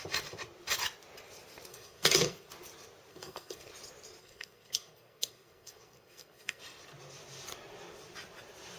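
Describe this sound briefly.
A flat scraper blade scraping along the rim of an aluminium Puch 250 SGS crankcase half in many short strokes.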